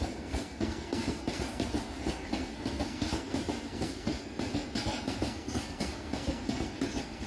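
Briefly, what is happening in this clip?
Loaded open freight wagons of a long goods train rolling past, their wheels clattering in a steady dense run of knocks over the rail joints, with a constant low rumble.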